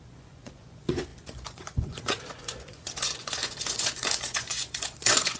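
A Bowman baseball card pack's foil wrapper being torn open and crinkling, the rustle getting busier toward the end. Before that come a couple of soft knocks, about a half and one and a half seconds in.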